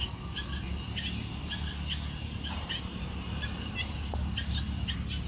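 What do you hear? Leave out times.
Small birds chirping in short, repeated calls over a steady low rumble.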